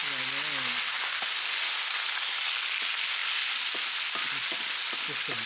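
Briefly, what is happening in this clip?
Chicken curry frying in a hot pan: a steady loud sizzle with the knocks of stirring.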